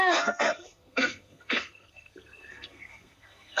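A person coughing: a few short coughs in quick succession within the first two seconds.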